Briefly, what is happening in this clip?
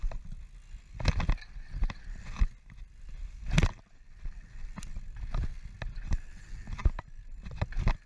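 Mountain bike riding fast down a dirt jump trail: tyres rumbling on the dirt and wind buffeting the microphone, broken by sharp knocks and rattles from the bike over bumps and landings.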